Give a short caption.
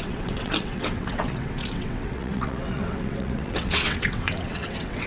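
Close-miked chewing of pan-fried noodles and vegetables, with many short wet mouth clicks.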